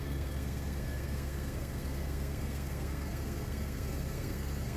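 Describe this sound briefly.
Airbus H125 (AS350 B3 Ecureuil) single-turbine helicopter in flight, heard from inside the cabin: a steady, loud drone of the Arriel 2B turbine and rotors with a strong low hum underneath.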